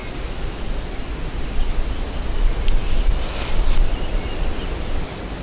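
Wind buffeting the microphone in uneven low gusts. About three seconds in comes a short rustle of a plastic bag wrapped around a plastic food container being handled.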